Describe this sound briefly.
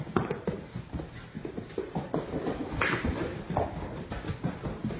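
A German shepherd moving about and playing on the floor: irregular taps and knocks of its paws.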